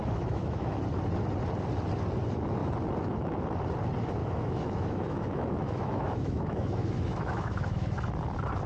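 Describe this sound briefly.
Steady wind rush on the microphone of a moving motorbike, mixed with engine and tyre noise at road speed.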